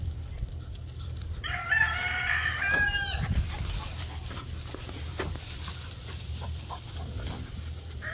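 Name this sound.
rooster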